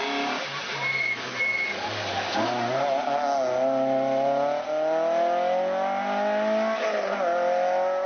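Rally car engine at high revs as it passes and drives away, its pitch climbing steadily as it accelerates, then dropping at a gear change near the end.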